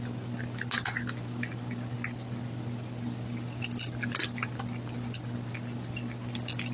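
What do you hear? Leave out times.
A cat chewing crunchy dry kibble: irregular crisp crunches and clicks, a few much louder than the rest, over a low steady hum.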